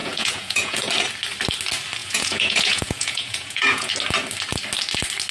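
Whole spices (cumin seeds, bay leaves, cardamom, cloves) sizzling in hot mustard oil in a kadai on a low flame, stirred with a spatula, with frequent sharp clicks of the spatula against the pan. This is the tempering of spices for a curry.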